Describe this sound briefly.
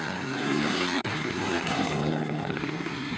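Several motocross bike engines racing, their pitch repeatedly climbing and dropping as the riders accelerate and shift.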